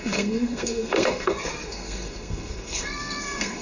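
A cat meowing, with a short pitched meow about three seconds in and shorter vocal sounds earlier.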